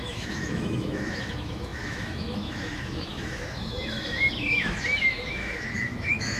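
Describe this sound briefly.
Songbirds singing and chirping in several bursts of quick, high chirps and trills. A faint low background rumble runs beneath them.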